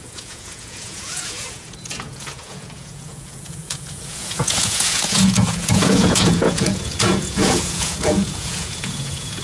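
Clicking and rattling of a ratchet tow strap and its hooks being handled and worked by hand. There is a single sharp click about four seconds in, then a run of loud, irregular clicks that dies down near the end.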